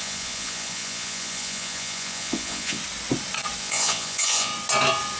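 Chopped onion, ginger and garlic sizzling steadily in oil in an aluminium kadai. About three and a half seconds in, a metal spatula scrapes and clanks against the pan several times as the turmeric is stirred through, and the pan rings briefly with each stroke.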